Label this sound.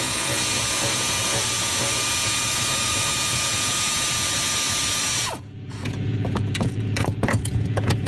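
air ratchet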